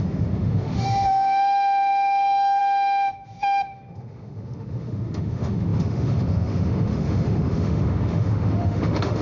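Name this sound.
steam locomotive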